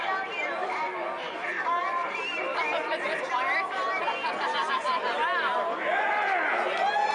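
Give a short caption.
Crowd of spectators chattering, many voices overlapping.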